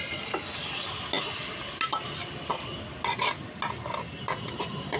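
Marinated chicken sizzling as it drops into hot oil in a frying pan, with a steady hiss. A metal spoon scrapes it off a china plate, giving about ten sharp clinks and taps against the plate and pan.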